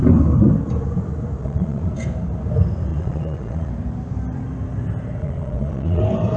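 Several motorcycle engines running with a low rumble as a column of motorcycles rides past.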